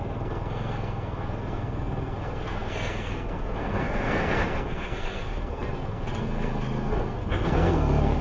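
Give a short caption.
Motorcycle engine running steadily at low speed as the bike is ridden slowly, a low even drone.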